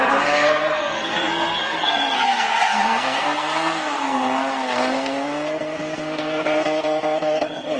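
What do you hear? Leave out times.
BMW E36 coupe race car drifting through a hairpin.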